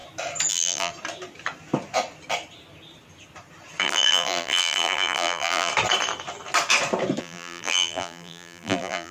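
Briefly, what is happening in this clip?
Impeller and diffuser stages of a submersible borewell pump clicking and clattering against each other and the steel shaft as they are slid on and stacked.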